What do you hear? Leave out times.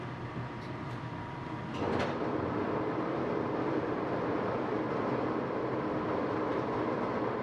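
Sidney lathe's herringbone-geared headstock running under power with a steady whir of gears.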